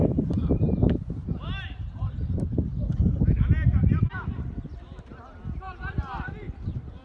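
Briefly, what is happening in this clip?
Footballers' voices calling out on a training pitch over repeated low thuds and rumble.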